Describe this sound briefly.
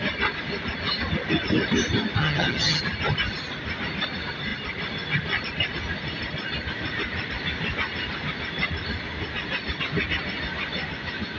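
Loaded open-top freight wagons of a goods train rolling past slowly: a steady rumble of wheels on rail, with repeated knocks and clicks as the wheels cross rail joints.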